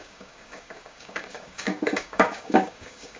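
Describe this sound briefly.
Rubber tyre of a baby stroller wheel being worked onto its rim by hand.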